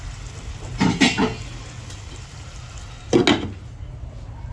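A glass lid is set down on a nonstick frying pan, landing with a sharp clink about three and a half seconds in; a few softer knocks come about a second in.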